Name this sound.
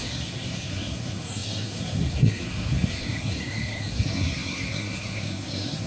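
birds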